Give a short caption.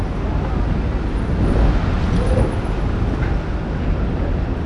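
Steady city traffic rumble, with passers-by talking faintly.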